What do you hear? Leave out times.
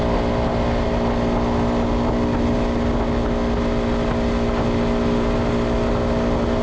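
Yamaha XSR125's single-cylinder four-stroke engine running at a steady cruise.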